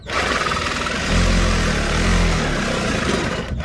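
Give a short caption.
Reciprocating saw with a metal-cutting blade running hard, sawing through the old exhaust manifold's pipe to cut it off.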